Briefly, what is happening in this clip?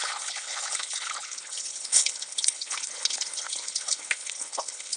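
Water running and splashing steadily, with small drips and splashes throughout.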